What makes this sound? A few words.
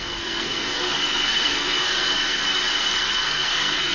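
cordless drill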